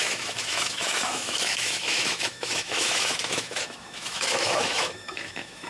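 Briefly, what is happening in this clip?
Soft white wrapping crinkling and rustling as hands unwrap a camera body.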